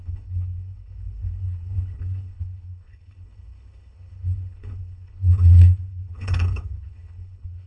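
Off-road vehicle crawling over a rocky trail: a low, uneven rumble of the vehicle and its body shaking on the mount, with two loud half-second rushes of rattling noise about five and a half and six and a half seconds in as it jolts over the rocks.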